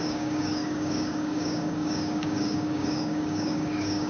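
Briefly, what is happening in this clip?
Steady hum of the bending-test machine with a regular high-pitched chirp repeating evenly throughout. A few faint sharp ticks.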